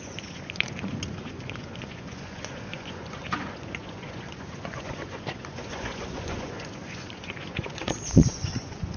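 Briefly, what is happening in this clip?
Kittens eating from a food tray, with soft small clicks and smacks throughout.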